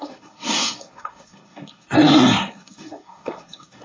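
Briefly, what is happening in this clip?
Eating noises: small mouth and dish clicks, with a few short voiced sounds from the eater.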